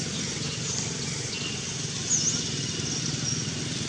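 Outdoor ambience: a steady low hum with a few faint, short, high bird chirps, one near the middle.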